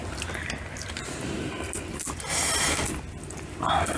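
Close-up eating sounds of crab and shrimp eaten by hand: chewing and wet squelching, with a few faint clicks.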